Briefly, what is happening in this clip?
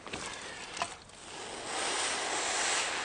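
A man blowing on a glowing char cloth ember held in his fingers, coaxing it hotter: about four breathy puffs that grow longer and louder.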